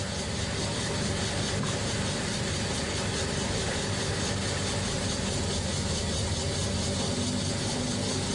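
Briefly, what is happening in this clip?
Steady hum of a workshop machine's electric motor running.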